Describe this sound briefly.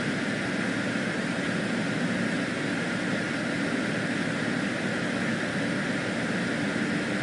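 Steady fan hum and hiss of room air-handling equipment, even throughout with no distinct events.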